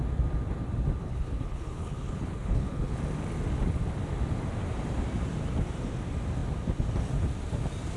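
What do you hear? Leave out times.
Wind rumbling over the microphone, with a faint steady high tone underneath.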